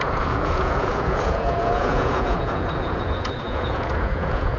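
Steady rumbling noise of a train in an underground rail station. A faint high-pitched tone is held for a second or so near the middle.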